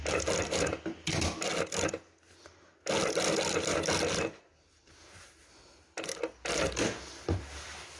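Industrial sewing machine stitching in short stop-start bursts, with one longer unbroken run of about a second and a half near the middle.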